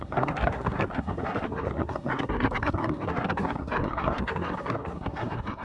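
Wind buffeting the microphone in uneven gusts over the rush of water along the hull of a Sabre 22 trailer sailer under sail.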